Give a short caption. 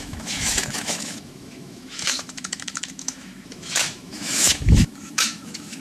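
Hands packing cosmetics into zippered pouches: plastic lipstick tubes and compact cases clicking and tapping against each other, with rustling of packaging and fabric and a few duller knocks as items are set down.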